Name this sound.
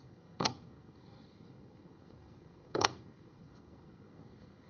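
plastic blocks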